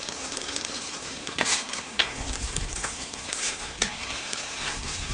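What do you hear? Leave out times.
Egg and garlic toast frying on a flat-top griddle, a steady sizzle with metal spatulas scraping and tapping on the griddle plate.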